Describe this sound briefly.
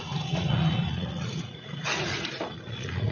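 Marinated chicken and spice paste stirred with a spatula in a hot pan over a high flame, sizzling wetly, with a series of uneven scraping strokes and a few sharp knocks against the pan.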